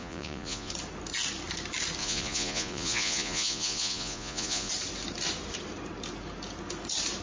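Perfume packaging being handled: plastic wrap crinkling and paper and cloth rustling, with irregular light clicks and taps.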